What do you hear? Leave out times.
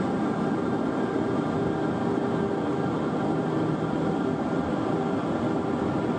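Train hauled by an electric locomotive rolling through the station: a steady rumble with a hum of several steady tones that weakens as the train draws away.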